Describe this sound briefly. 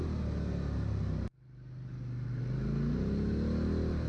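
Polaris Sportsman 850 XP ATV's twin-cylinder engine running under throttle on a trail, its pitch rising and falling with the throttle.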